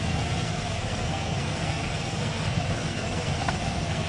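A steady low rumbling hum with a hiss over it, unchanging throughout, with one faint tick about three and a half seconds in.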